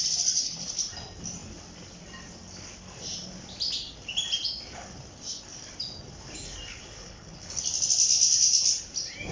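European goldfinches bathing in shallow water dishes: two stretches of splashing and fluttering in the water, with short chirping calls in between. About nine seconds in, a loud whoosh of wingbeats as the birds fly up from the dishes.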